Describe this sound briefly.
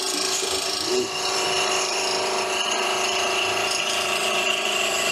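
Spindle gouge cutting a spinning pine spindle on a wood lathe, riding the bevel on the rough wood: a loud, continuous shaving noise in passes.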